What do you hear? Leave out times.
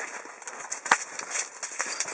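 A freshly landed northern pike flopping and thrashing on the snowy ice, giving an irregular run of sharp slaps and knocks.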